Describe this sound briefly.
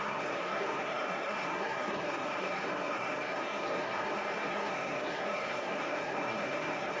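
Large electric motor and horizontal multistage pump of a reverse osmosis plant running steadily: a loud, even machine noise with a constant whine of several steady tones.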